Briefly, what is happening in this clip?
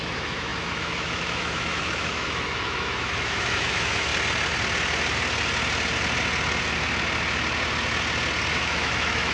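An engine running steadily.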